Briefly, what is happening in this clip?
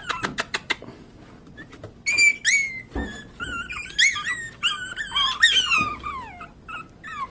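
A litter of Pomeranian puppies whimpering and yipping: many high-pitched squeaky cries that bend up and down in pitch, coming in quick overlapping runs, with scattered clicks among them.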